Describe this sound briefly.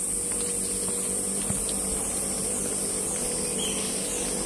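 Steady high-pitched drone of insects, with a faint low hum beneath.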